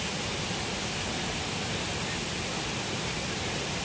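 Athirappilly Falls in full monsoon flood: a huge volume of water pouring over the rock edge. It makes a steady, loud rushing noise that stays unchanged throughout.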